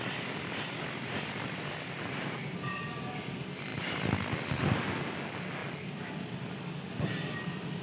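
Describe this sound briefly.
Electric arc welding on steel: a steady hiss with crackle.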